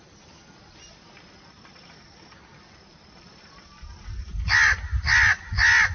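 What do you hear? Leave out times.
House crows cawing.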